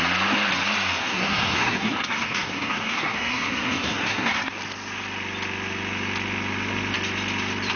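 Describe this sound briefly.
Rock crawler buggy's engine revving up and down in repeated bursts under load as it climbs a steep rock ledge, running steadily between the blips.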